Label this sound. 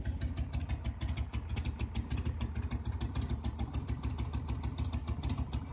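motorcycle engine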